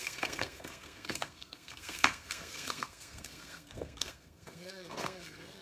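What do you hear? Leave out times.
Cardboard pizza boxes being handled and their lids flipped open on a table, a run of sharp knocks and scrapes, with short vocal sounds in between.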